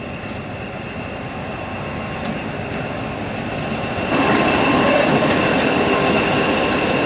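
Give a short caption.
Diesel locomotive engines running.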